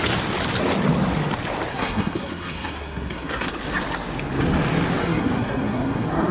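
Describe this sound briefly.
Jet ski engine idling with a low steady hum, under water splashing and wind on the microphone.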